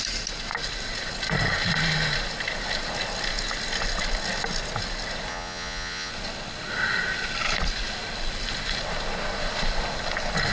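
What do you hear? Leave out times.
Mountain bike rolling fast over a muddy dirt trail: a faint crackling hiss of tyres and wind, broken by scattered clicks and rattles as the bike goes over bumps.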